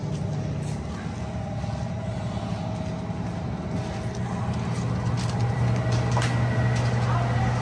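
A steady low hum with faint steady tones above it. It grows a little louder toward the end, where a person says a few words.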